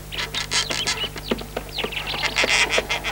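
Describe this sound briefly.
Small birds chirping and twittering in quick, high calls.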